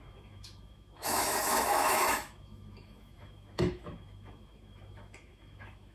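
Loud slurp of udon noodles lasting about a second, followed a little later by a single sharp clack of tableware on the wooden table.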